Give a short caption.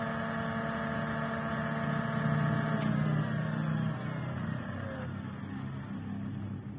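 Cordless grass trimmer's electric motor running at about 13,500 rpm on a direct 24.7-volt battery feed, a steady high whine.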